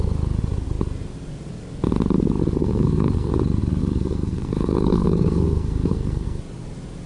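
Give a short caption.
Domestic cat purring continuously, slowed down.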